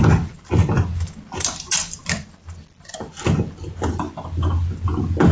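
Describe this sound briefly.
Screwdriver tightening the brass terminal screws on a single-pole light switch: faint, irregular small clicks and scrapes of the tip turning in the screw heads, with the switch and its wires being handled.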